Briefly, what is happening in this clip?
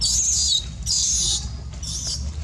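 Baby macaque screaming.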